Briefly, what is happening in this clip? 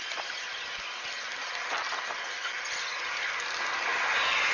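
Outdoor ambience, mostly a faint high hiss with scattered small clicks.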